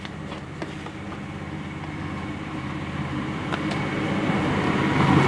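A steady low machine hum and rumble that grows gradually louder, with a few light clicks and rustles of paper being handled.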